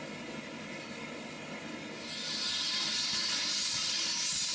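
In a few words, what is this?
angle grinder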